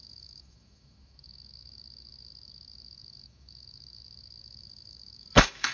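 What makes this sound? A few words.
rifle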